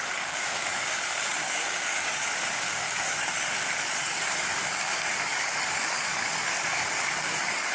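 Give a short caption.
Fountain jets spraying and splashing back into the pool: a steady, even hiss of falling water.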